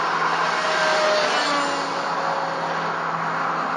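Electric R/C airplane's brushless motor driving a small 5x4.5 Gunther propeller, whining in flight. It swells a little about a second in, and its pitch drops slightly as the plane passes.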